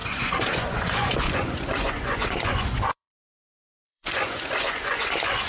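Footsteps walking through a graveyard, picked up by a handheld voice recorder: irregular crunching steps about two a second over a low rumble. They come in two short stretches, cut off by about a second of dead silence.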